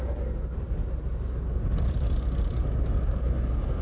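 Steady low drone of a diesel Iveco truck's engine and tyres heard inside the moving cab, with a single faint click about two seconds in.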